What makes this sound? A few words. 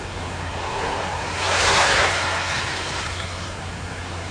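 waves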